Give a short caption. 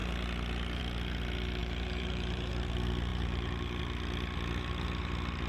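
Fiat 615 DT tractor's diesel engine running steadily under load while pulling a three-furrow plough through the soil.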